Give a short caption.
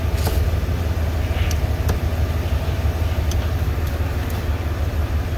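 Vehicle engine idling, a steady low rumble, with a few faint clicks.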